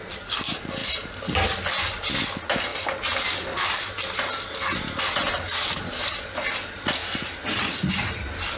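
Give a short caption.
Silicone spatula stirring whole spices being dry-roasted in a pan with no oil: the dry seeds, chillies and bay leaves scratch and rattle against the pan bottom. There are frequent irregular light clicks and taps.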